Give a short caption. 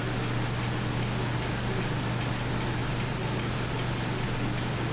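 Mechanical stopwatch ticking rapidly and evenly, with a steady low hum underneath.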